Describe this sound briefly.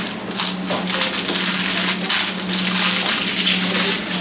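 Paper crinkling and rustling as a piece of cheese is wrapped by hand, with many irregular crackles, over a steady low hum.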